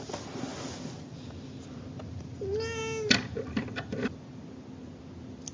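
A domestic cat meows once, a single drawn-out meow about half a second long, nearly two and a half seconds in. Right after it comes a sharp click, the loudest sound, then a few softer clicks.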